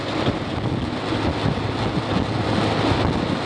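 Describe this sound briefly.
Wind buffeting the microphone in a moving car, over steady road noise.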